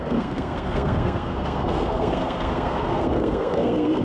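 Off-road vehicle engine running on a trail, its pitch rising and falling under a steady rumbling noise, with a short rev near the end.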